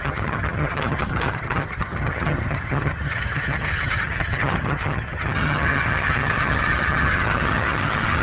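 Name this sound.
reversing alarm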